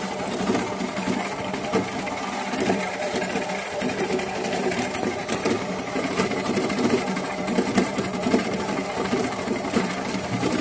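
Mandy Piko toy washing machine running, its small electric motor turning the drum with a steady whirring buzz and quick light rattling clicks.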